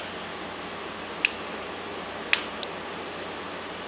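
Hammer blow on a hand impact driver fading out at the start, as a stuck stator screw is being struck loose. A few light metal clicks follow as the driver is reset on the screw.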